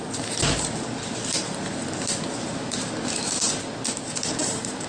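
Hands folding and creasing a sheet of origami paper against a tabletop: faint paper crackles and small ticks, with one louder thump about half a second in.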